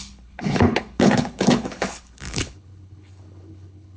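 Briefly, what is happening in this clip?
Plastic art markers clacking against one another as a hand rummages in a packed wooden marker rack and pulls one out: a few light ticks.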